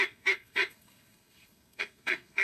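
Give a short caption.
Duck call sounding like a hen mallard: a few single quacks.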